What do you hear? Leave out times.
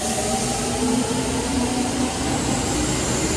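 Keikyu 600 series electric train (set 602F) pulling away, its Mitsubishi GTO VVVF inverter whining in several tones that climb in pitch as it accelerates.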